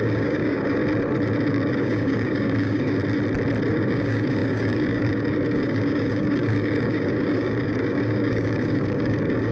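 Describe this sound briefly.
Steady road and wind noise from riding a fixed-gear bicycle along an asphalt road, picked up by a camera mounted on the bike: an unbroken drone that stays the same level throughout.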